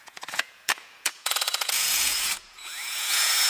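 Several sharp clicks and knocks of metal parts being handled, then a cordless drill running in two stretches over the last two seconds, with a brief pause between.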